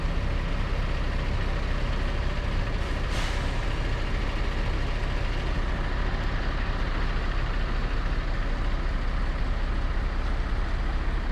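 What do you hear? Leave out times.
Iveco 90E18 truck's diesel engine running steadily, powering the hydraulics of its Atlas AK88.1 knuckle-boom crane as the boom is raised and extended. A few brief clicks sound over it.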